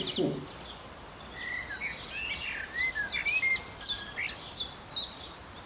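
Birds chirping and singing, ending in a run of short, sharp, high notes, several a second, in the second half.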